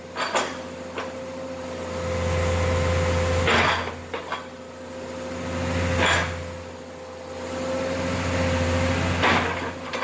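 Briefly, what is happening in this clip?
Komatsu excavator's diesel engine and hydraulics running with a steady whine, swelling and easing several times as the log grapple is opened and closed. About ten sharp metallic knocks and clanks come through at irregular intervals.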